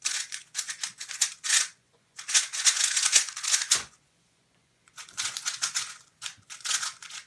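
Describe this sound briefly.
MoYu Weilong GTS3M Lite 3x3 speedcube turned at speed.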